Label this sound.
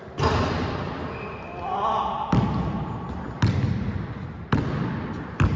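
basketball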